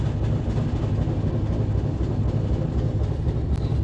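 Passenger train running along the track: a steady, loud rumble of wheels on rails coming in through an open carriage window.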